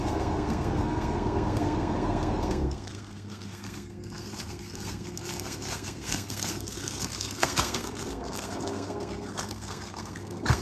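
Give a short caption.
Somogyi Home FKF 59201 wall-mounted fan heater's fan running with a steady rush of air.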